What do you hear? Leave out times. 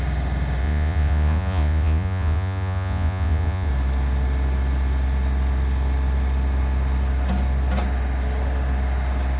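Yanmar YB251-2-UZ mini excavator's three-cylinder diesel engine running steadily while the boom and bucket are worked hydraulically, with a few light clicks.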